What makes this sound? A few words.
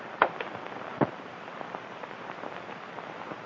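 film noise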